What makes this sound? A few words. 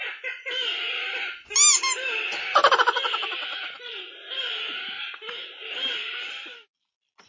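bird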